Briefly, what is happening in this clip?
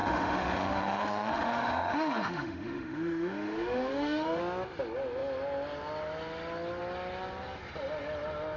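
Two cars drag racing, a Lamborghini Aventador SVJ's V12 and a black convertible: engines held at steady high revs on the line.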